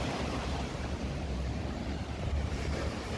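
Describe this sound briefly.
Sea waves breaking and washing against the boulders of a rock breakwater, with wind rumbling on the microphone.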